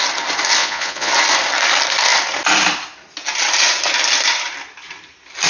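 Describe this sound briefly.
Cockle shells clattering and scraping in a frying pan of water as a slotted plastic spatula stirs and scoops them, in two long stretches with a short pause between.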